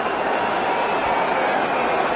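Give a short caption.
Football stadium crowd just after a late equalising goal.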